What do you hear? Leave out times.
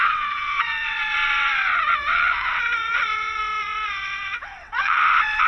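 A young woman's high-pitched excited screaming.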